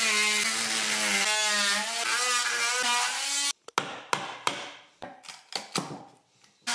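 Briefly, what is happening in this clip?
Electric power tool working wood, its motor pitch dipping and recovering under load.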